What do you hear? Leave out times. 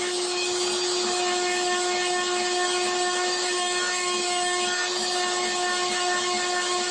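Shapeoko CNC router's spindle running steadily as its bit cuts into an acrylic sheet, a constant whine over the cutting noise.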